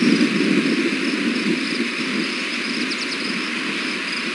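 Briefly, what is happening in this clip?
Steady outdoor rumble with a surging low hiss on an open-air nest-camera microphone; no bird calls.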